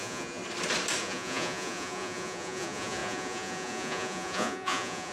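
Slatted roller shutter over a serving hatch rattling steadily as it is pulled down, with a few sharp clatters along the way.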